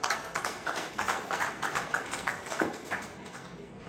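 Hand clapping: quick, uneven claps, about five or six a second.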